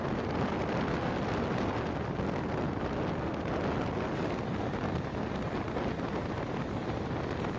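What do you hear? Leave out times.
Wind buffeting the microphone at an open door of an express passenger train running at high speed, mixed with the train's running noise: a loud, steady rush that barely changes.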